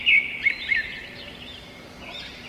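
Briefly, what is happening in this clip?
Pencil scratching on sketchbook paper in quick hatching strokes.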